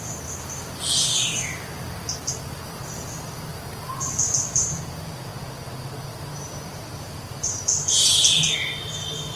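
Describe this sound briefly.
Forest insects chirping in short high bursts.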